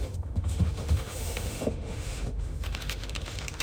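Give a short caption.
A cardboard shipping box being picked and torn open by hand, without a knife: fingernails scratching and tapping at the packing tape.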